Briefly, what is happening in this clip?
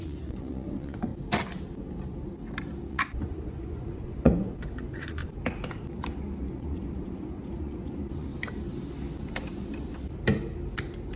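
Gloved hands handling small objects on a table: scattered sharp clicks and knocks of a plastic cap and a medication bottle being picked up and set down, over a steady low hum.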